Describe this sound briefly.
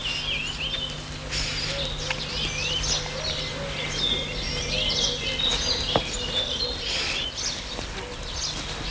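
Several small songbirds chirping and singing, many short overlapping calls, over a steady low hum.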